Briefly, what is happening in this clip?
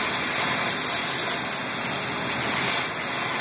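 Steady hiss of a cutting torch burning through the steel tank of a water tower.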